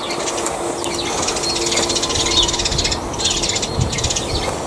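Outdoor ambience: birds chirping over a steady hiss. A faint steady hum of two notes runs through the first half and then fades.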